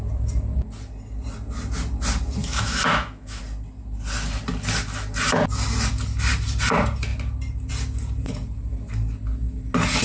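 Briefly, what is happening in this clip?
Chinese cleaver cutting a wax gourd on a wooden cutting board.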